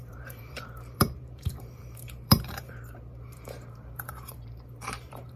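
Someone eating a chimichanga with a metal fork: quiet chewing with a few sharp fork clicks, the two loudest about a second and two and a half seconds in. A faint steady low hum runs underneath.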